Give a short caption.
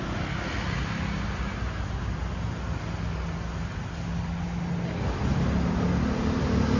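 Road traffic passing by.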